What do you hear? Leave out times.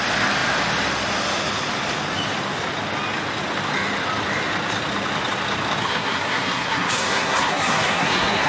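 Road traffic noise.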